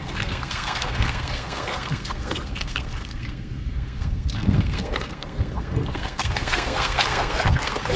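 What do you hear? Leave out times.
Irregular sloshing and splashing of shallow muddy water as hands grope through the mud for fish.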